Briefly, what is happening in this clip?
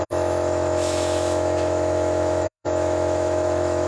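Car engine running steadily while it is fed engine-flush cleaner from a pressurised canister, a constant mechanical hum.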